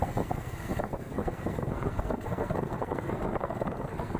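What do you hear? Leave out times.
Motorcycle running along a rough, potholed road, with wind noise on the microphone.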